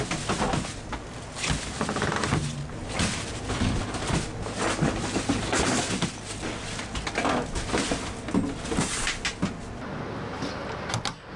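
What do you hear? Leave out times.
Restaurant kitchen work.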